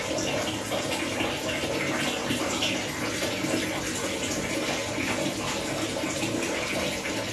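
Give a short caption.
Steady sound of running water, an even rushing hiss with a light crackle of splashing, unchanging throughout.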